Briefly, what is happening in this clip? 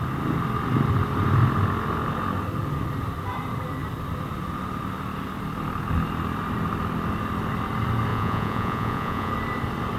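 Street traffic heard from a moving vehicle.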